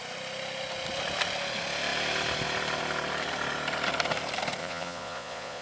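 Small motor scooter's engine running hard under load as it climbs a steep dirt slope, a steady drone that grows louder in the middle and eases off near the end; the climb is a struggle for it.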